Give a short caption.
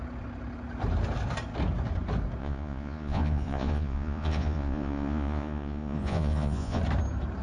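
Mack LR McNeilus Contender garbage truck running at the curb.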